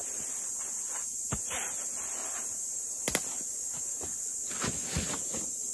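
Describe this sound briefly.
Fallen leaves being swept off the ground in repeated soft scraping strokes, over a steady high-pitched insect drone.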